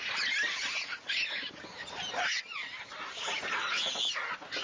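Several animals calling at once: a dense chorus of high, quickly rising and falling squeals and chattering with no pause.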